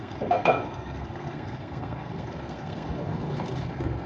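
Food bubbling and sizzling steadily in a cooking pan, with a brief clatter about half a second in.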